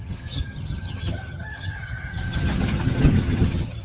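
A sheep eating hay from a plastic tub: dry hay rustling and crunching as it pulls and chews, loudest about two and a half to three and a half seconds in. A thin, held, bird-like call sounds faintly in the background during the first half.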